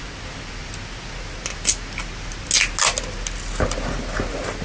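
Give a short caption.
Scissors snipping sticky tape.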